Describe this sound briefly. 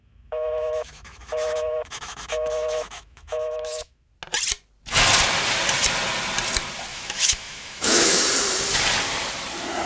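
Cut-up sound collage: a short tone stutters on and off in quick repeats.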